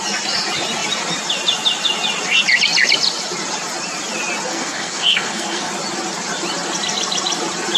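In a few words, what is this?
bird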